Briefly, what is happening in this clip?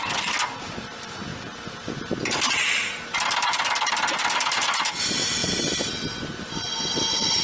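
Underfloor control equipment of an Ichibata Electric Railway 3000-series train operating.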